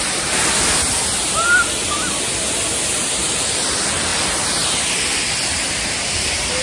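Steady rush of falling water from a monsoon waterfall and rain, with a short bird call about a second in.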